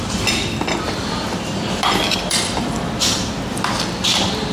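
Metal spoon clinking and scraping against a plate as biryani is mixed and served, about nine irregular sharp clinks over steady room noise.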